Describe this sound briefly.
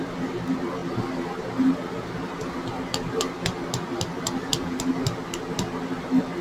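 Light fingertip taps on a small plastic funnel set in a nail polish bottle, knocking mica powder down into the polish: a few sharp ticks early.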